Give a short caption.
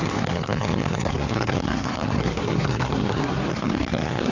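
Honda CB400 motorcycle engine running steadily at highway cruising speed, mixed with a constant rush of wind and road noise.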